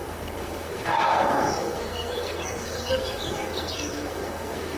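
A short, sharp breath out through the nose about a second in. After it a small bird chirps rapidly for a couple of seconds over faint steady outdoor background noise.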